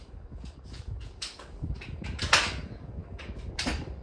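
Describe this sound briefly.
Small BLDC socket ceiling fan running on low, giving a low rumble of moving air. Over it comes an irregular string of rustling scrapes and clicks.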